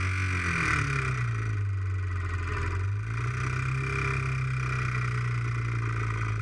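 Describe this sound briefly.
Quad (ATV) engine running steadily.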